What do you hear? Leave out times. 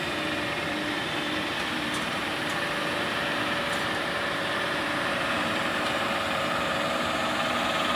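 A CC universal cylindrical grinder running, with its electric motors and hydraulic pump making a steady hum.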